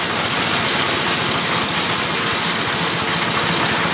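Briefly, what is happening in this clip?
An 8 hp diesel engine driving a multipurpose chopper/grinding mill, running steadily at a constant loud level while material is fed into the hopper to be ground into meal.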